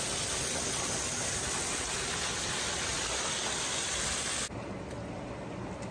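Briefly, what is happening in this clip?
Water from curved metal spout jets pouring and splashing onto a pool's surface, a steady rushing splash.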